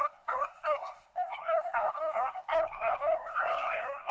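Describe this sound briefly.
A pack of beagles baying and yelping together, the typical voice of hounds running a rabbit's scent trail.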